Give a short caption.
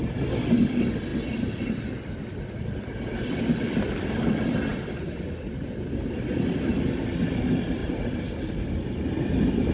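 ZSSK locomotive-hauled passenger train passing close by on the platform track.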